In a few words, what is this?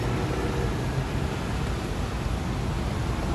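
bus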